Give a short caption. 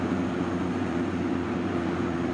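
Diesel locomotive of a Metro-North commuter train running with a steady engine hum.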